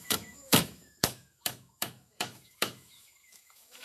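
Hammer driving a nail into a plywood wall panel on a wooden frame: seven quick, sharp blows, about two or three a second, the second one the loudest, stopping about three seconds in.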